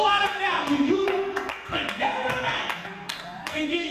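A man preaching through a microphone and PA system, with several scattered sharp hand claps.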